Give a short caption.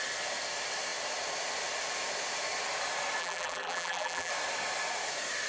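Handheld hair dryer running on its highest setting, a steady blowing hiss with a faint whine, heating a Loctite-locked scooter axle nut.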